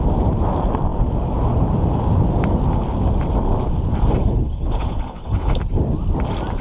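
Mountain bike riding fast down a dirt trail: wind buffeting the microphone and tyres rumbling over the dirt, with the bike's parts rattling and a few sharp clicks and knocks, the loudest nearly six seconds in.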